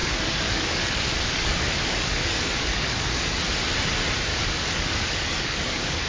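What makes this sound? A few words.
waterfall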